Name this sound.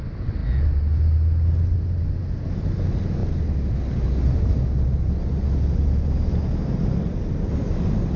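car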